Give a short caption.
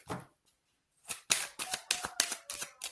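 A deck of tarot cards being shuffled by hand, the cards snapping in quick runs of crisp clicks.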